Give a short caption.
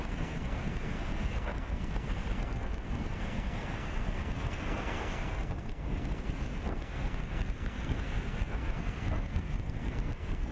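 Heavy typhoon rain pouring down steadily.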